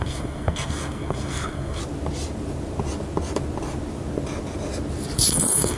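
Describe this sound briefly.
Pen writing on paper: a faint run of short, scratchy strokes.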